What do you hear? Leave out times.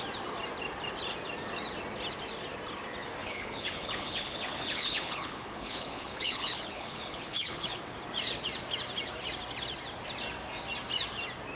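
Birds chirping and calling over a steady high hiss of rural background ambience.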